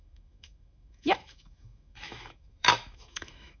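Craft supplies being handled on a cutting mat: a soft rustle, then one sharp knock about three seconds in and a fainter tap after it, as a tin ink pad and an ink blending tool are set out.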